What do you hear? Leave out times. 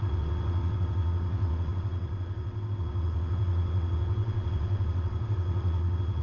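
Steady low drone of an EMD SD40-3 diesel-electric locomotive's 16-cylinder two-stroke engine running under way, with train running noise and several steady whining tones above it.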